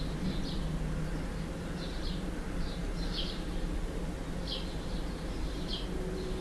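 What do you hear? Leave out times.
Small birds chirping outside, short high chirps repeated irregularly.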